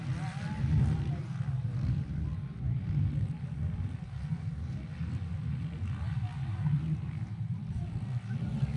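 Distant off-road motorcycles racing round an enduro dirt track, their engine noise heard under a loud, choppy low rumble.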